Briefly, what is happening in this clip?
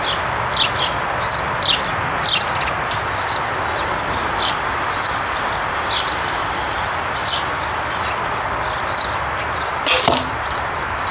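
Two arrows loosed from a 42 lb Scythian bow, each a sharp crack.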